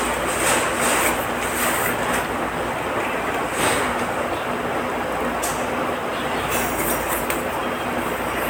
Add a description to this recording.
place: Where I live with my wife, people here is nice; the main street 大埔路(Da-pu Rd.) have most stores which provide our living, includes post office and 7-11. But the site I take this recording, which is my rented house, doesn't have any stores in the community, and very, very quiet, that you can heard it from the recording I take. recording: Don't have much sounds, except someone is ready to drive and argue with his wife's door slang of the car, or riding on the motorcycle which is popular down here(Taiwan). situation: A carless morning, and it's just few people outside go for job or school, most of the people nearby is staying home doing their business, which is sleep taking, house work doing, or net-surfing through the smart phone.